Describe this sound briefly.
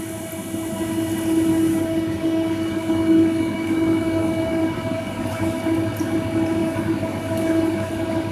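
Refrigeration unit of a Crane National Vendors Focus 32 snack vending machine running with a steady pitched hum.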